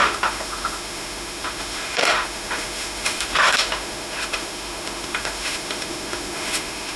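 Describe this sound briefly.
X-Shot Vigilante double-barrel over-under toy foam-dart blaster being worked and fired.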